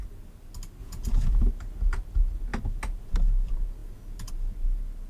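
Computer keyboard keys and mouse buttons being pressed in irregular taps and clicks, some with a dull low thud.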